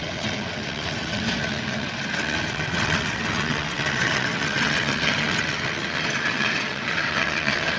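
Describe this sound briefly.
KiwiRail freight train hauled by five diesel-electric locomotives approaching and passing, the locomotive engines growing steadily louder as the train comes closer. The train has only just started out, so the locomotives are working under power.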